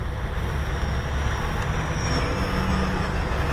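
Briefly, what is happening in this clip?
Electric whine of the Hobby King Catalina model seaplane's twin brushless motors and propellers as it flies low over the water.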